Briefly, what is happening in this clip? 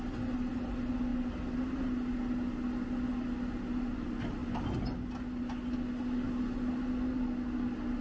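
Hyundai 290LC-7 crawler excavator's diesel engine working hard as the machine tracks up onto a lowbed trailer.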